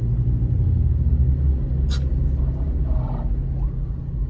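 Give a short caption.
Steady low rumble of a car driving, heard from inside its cabin: engine and road noise, with the engine note shifting now and then as the car changes speed. A few faint clicks break through.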